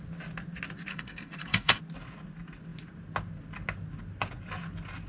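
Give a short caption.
Fingernails picking and scratching at the edge of a strip of double-sided tape to lift its backing liner: scattered small clicks and scrapes.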